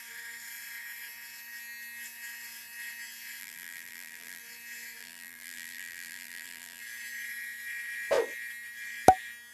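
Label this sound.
vacuum cleaner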